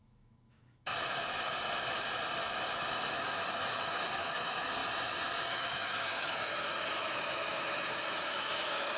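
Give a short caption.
A few light knocks.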